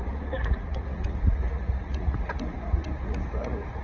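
Wind rumbling on a phone's microphone outdoors, with faint voices in the background. Faint regular ticks come about three times a second.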